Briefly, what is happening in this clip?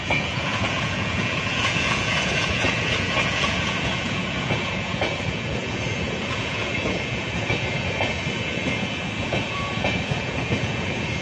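Passenger train coaches rolling past close by: a steady rumble of steel wheels on rail, with frequent sharp clicks as the wheelsets cross rail joints.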